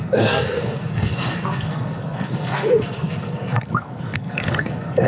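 River water sloshing and gurgling around an action camera dipping in and out of the water, with a few short bubbly blips.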